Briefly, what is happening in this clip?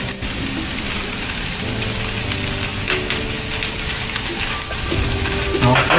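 Shredded chicken frying in a stainless-steel wok, a steady sizzle.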